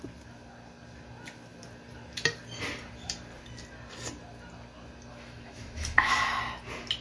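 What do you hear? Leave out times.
Metal spoon clinking and scraping against a plate of rice in scattered knocks.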